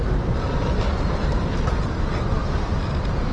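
Steady city street noise: a low, even rumble of traffic at a busy intersection.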